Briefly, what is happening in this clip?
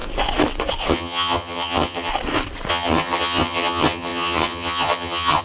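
Close-up crunching of frosty, snow-like ice being bitten and chewed, a dense run of irregular crisp crunches that keeps on without pause.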